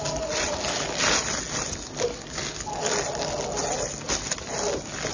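Plastic strip yarn crinkling and rustling in uneven bursts as it is pulled through crochet stitches with a hook.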